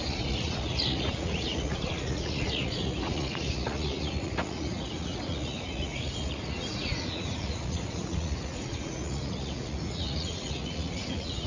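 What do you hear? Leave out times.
Small birds chirping and singing over a steady outdoor background noise.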